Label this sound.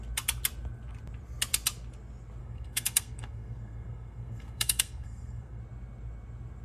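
torque wrench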